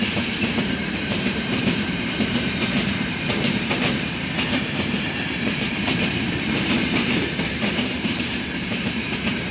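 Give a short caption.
Freight train of open-top gondola wagons rolling steadily past close by: a continuous rumble of wheels on rails with a rapid clickety-clack, and a thin steady high tone running under it.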